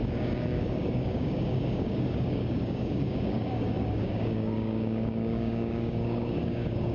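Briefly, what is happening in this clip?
A car's engine being driven hard on a track, its note dropping and climbing again as the driver comes off the throttle and accelerates.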